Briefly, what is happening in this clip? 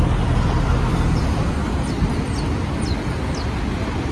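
Steady outdoor city ambience: a constant wash of distant traffic noise, heaviest in the low rumble.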